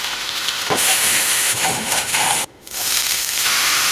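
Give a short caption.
Marinated beef short ribs sizzling on a hot cast iron grill pan.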